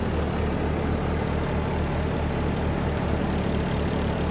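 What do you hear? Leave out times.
Old Massey Ferguson tractor's diesel engine running steadily with an even firing beat, driving a Dasmesh grain thresher.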